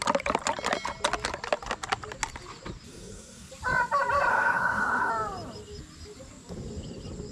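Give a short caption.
A fork beating eggs in a plastic tub.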